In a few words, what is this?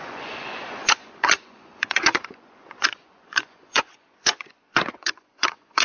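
rattling antlers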